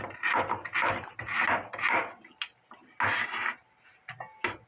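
Chef's knife slicing a carrot on a wooden cutting board, about two sharp chops a second, stopping about two seconds in; a brief scrape follows a second later.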